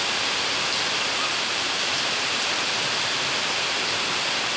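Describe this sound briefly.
Steady rain falling on wet tiled paving: an even, unbroken hiss.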